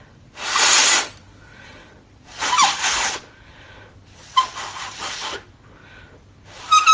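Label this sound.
paper screecher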